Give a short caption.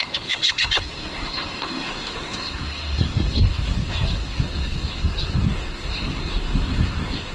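Small birds chirping faintly and intermittently.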